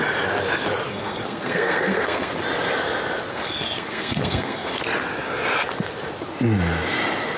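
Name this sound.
disc throw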